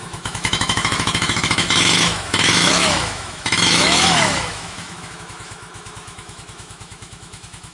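Motorcycle engine idling with a regular low pulse, revved hard three times in the first half, the revs rising and falling, then settling back to a steady idle.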